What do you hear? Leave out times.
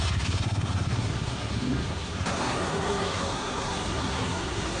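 A motor vehicle passing on a wet street.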